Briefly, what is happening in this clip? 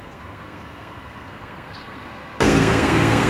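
City street traffic: motor vehicles running and passing.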